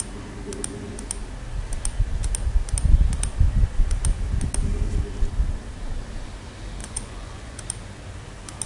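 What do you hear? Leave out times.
Computer mouse clicking.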